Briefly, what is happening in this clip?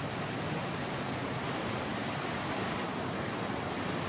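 Steady rush of white water pouring over rocks in a stream's rapids, with two brief dips in level.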